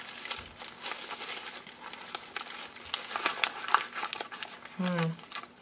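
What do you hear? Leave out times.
Brown kraft paper crinkling and crackling irregularly as hands bunch and twist it into a tight rope.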